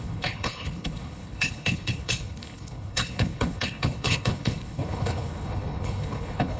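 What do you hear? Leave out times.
Chef's knife chopping garlic on a wooden cutting board.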